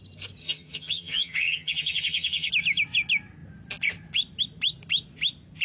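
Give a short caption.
Greater green leafbird (cucak ijo) singing: loud bouts of fast rattling trills of rapidly repeated high notes, broken by single sharp notes and falling whistles.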